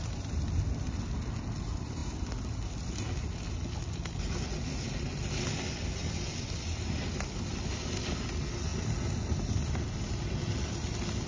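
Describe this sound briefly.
Bed of glowing lump charcoal under a rotisserie roast crackling and sizzling steadily, with many small sharp pops scattered throughout, as fat drips onto the hot coals.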